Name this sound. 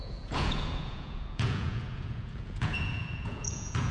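basketball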